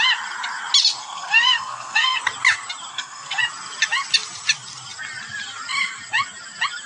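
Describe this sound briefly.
Common moorhen (mandar batu) calls played as a hunting lure recording.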